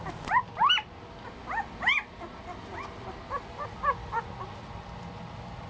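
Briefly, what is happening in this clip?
One-week-old poodle puppies squealing and whimpering.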